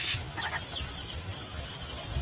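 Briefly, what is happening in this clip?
Nestling bird begging.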